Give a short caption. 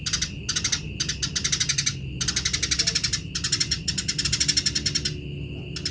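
Eurasian tree sparrow singing.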